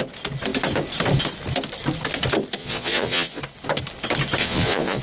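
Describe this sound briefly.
Hail and heavy rain pelting down: a dense, irregular rattle of sharp hailstone strikes over a steady wash of rain.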